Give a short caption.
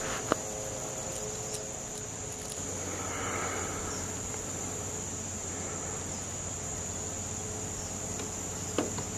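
Insect chorus, a steady high-pitched drone.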